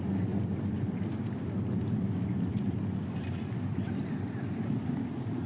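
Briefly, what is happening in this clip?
Steady, dense background noise.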